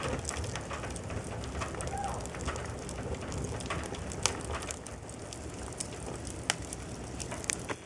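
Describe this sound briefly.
Wood fire burning in a wood stove with a lump of cattle dung on it.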